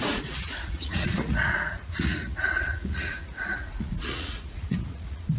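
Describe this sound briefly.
A young woman sobbing in an acted stage scene: sharp gasping in-breaths.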